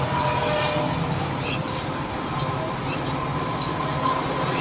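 An EMD two-stroke diesel locomotive and its train approaching from a distance, heard as a steady low engine drone and rail rumble.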